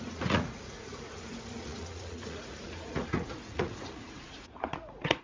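Microwave oven that has just finished, its door opened and a plastic food container taken out: several clicks and knocks of the door and container over a steady hum and hiss that stops about four and a half seconds in.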